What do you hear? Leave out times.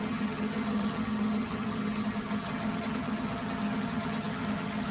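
Drone motors and propellers humming steadily in flight.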